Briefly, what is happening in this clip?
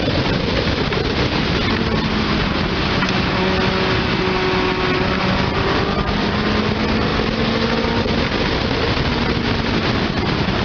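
Race car engine heard from the open cockpit at speed, over heavy wind and road noise.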